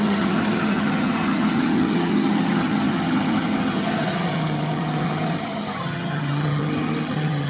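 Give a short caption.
Nissan Patrol off-road engine revved up and held at steady high revs while the vehicle winches itself up a steep bank.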